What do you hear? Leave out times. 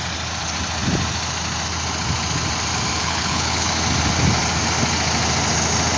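Claas Axion 850 tractor's six-cylinder diesel engine running steadily while pulling an Amazone AD-P seed drill across the field.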